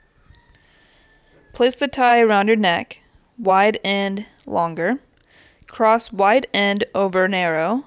Speech > Solo speech
A simple and clear guide on tying a basic necktie knot. Great for formalwear tutorials, school projects, or style videos. Script: "Place the tie around your neck, wide end longer. Cross wide end over narrow. Bring wide end up through the neck loop, then down through the front knot. Tighten and adjust. Looking sharp!"